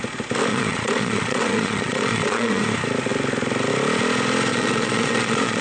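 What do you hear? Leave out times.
Yamaha YZ250F four-stroke single-cylinder motocross engine revved on the stand, the throttle blipped in several quick rises and falls.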